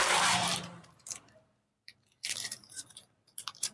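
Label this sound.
blowing breath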